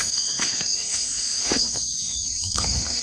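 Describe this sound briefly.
Insects trilling steadily in a high, unbroken chorus, with a few faint footsteps on the path and stone steps.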